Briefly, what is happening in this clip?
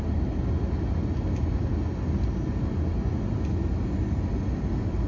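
Steady low rumble of cabin noise inside an Airbus A321 descending on approach: engine and airflow noise, with a faint steady hum over it.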